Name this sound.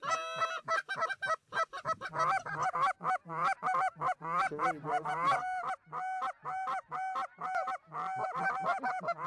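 goose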